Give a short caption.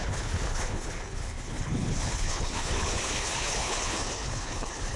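Skis sliding and scraping over spring corn snow, a hiss that swells and eases several times, with wind buffeting the microphone in a steady low rumble.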